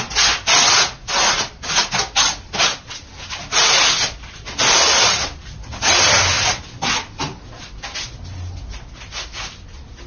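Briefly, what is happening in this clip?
Notched steel trowel scraping through tile mortar on the back of a large-format porcelain tile: a run of short quick strokes.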